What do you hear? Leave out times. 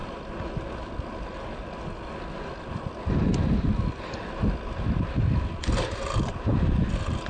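Wind buffeting the microphone of a chest-mounted action camera on a moving road bike, a low gusty rumble.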